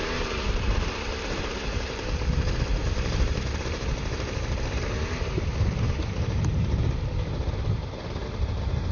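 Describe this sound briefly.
A lure-coursing machine's engine running, its pitch rising and falling as the speed of the lure line changes.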